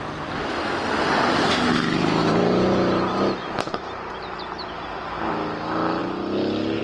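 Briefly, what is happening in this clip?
Aston Martin Vantage's twin-turbo V8 running and revving hard, the engine note climbing and falling several times.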